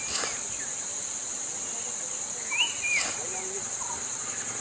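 Steady high-pitched chorus of insects such as crickets or cicadas, with a short two-note chirp near the middle.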